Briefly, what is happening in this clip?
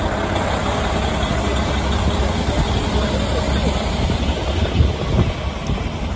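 KiHa 40 diesel railcar rolling slowly along a station platform and coming to a stop, its diesel engine rumbling steadily.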